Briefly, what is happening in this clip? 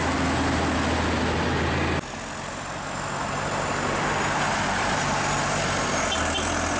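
Diesel farm tractors (a New Holland, a Massey Ferguson and a John Deere) driving past one after another, engines running steadily with tyre noise on the road.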